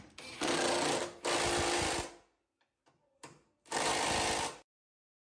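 Milwaukee cordless impact driver, on a long socket extension, hammering a bracket bolt tight in three bursts: two back to back about half a second in, and a third near the end.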